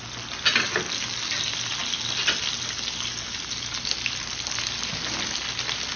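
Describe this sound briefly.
Meat slices sizzling on the grill ring of a combination Korean barbecue and hot pot pan.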